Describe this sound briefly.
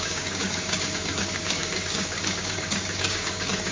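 Five Stuart model steam engines, among them a Stuart Victoria horizontal mill engine, running together on compressed air: a steady, busy clatter of many overlapping beats and ticks.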